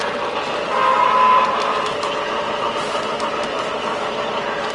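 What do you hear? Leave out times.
Model freight train rolling along the layout track: a steady running rumble of the cars' wheels, dotted with fine clicks.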